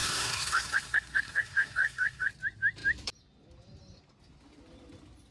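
Wheat grains pattering from a hand into a plastic food bowl, a dense hiss that cuts off suddenly about two and a half seconds in. Over it comes a quick run of about a dozen short rising chirps, about five a second.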